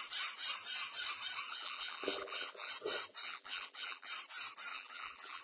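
Greater coucal nestlings begging with a fast series of high, raspy calls, about four a second.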